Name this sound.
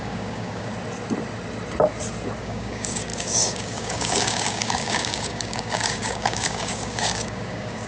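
plastic wrapper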